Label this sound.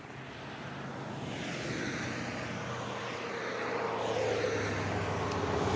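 truck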